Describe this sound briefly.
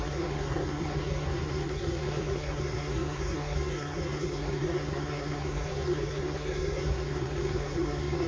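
A car idling while stopped, heard from inside its cabin: a steady low hum with a faint hiss underneath, unchanging throughout.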